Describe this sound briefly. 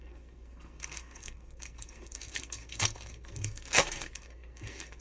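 Wrapper of a 2022 Panini Donruss Optic football card pack crinkling and tearing as it is ripped open by hand.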